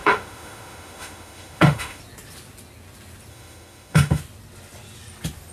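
Iron tyre levers clanking against a steel wheel rim as a tempo tyre's bead is levered onto the rim: about six sharp, irregularly spaced metal knocks, the loudest a little under four seconds in.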